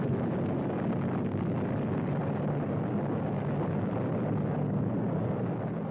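A loud, steady rushing noise with a low drone beneath it, fading out near the end.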